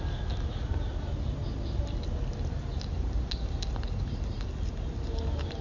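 Kitten chewing and licking small boiled fish: scattered small clicks over a steady low hum and a thin, steady high-pitched whine.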